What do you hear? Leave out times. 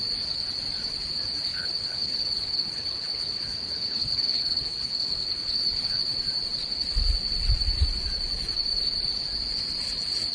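Steady high-pitched trilling of night insects, unbroken throughout. A few low bumps sit underneath it.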